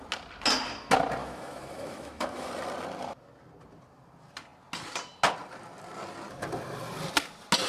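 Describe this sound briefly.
Skateboard wheels rolling on hard ground, broken by many sharp clacks of the board popping and landing.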